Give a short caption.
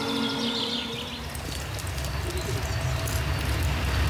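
Road traffic passing.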